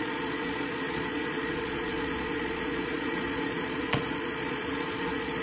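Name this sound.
motor hum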